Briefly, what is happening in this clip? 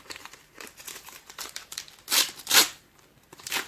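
Foil booster pack of Panini Adrenalyn XL trading cards being torn open and crinkled.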